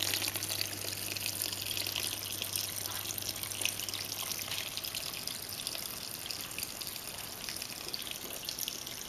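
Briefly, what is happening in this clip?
Water trickling steadily from a small vivarium waterfall.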